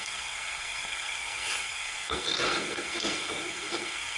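A few sharp metal clicks and taps as a steel shaft coupler is set on and started onto the threaded shaft of an alternator, the loudest about two and a half seconds in, with low room hiss between.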